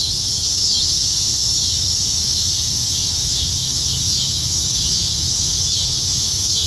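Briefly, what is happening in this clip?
Steady, dense chorus of insects buzzing high in summer woods, with a fast even pulse.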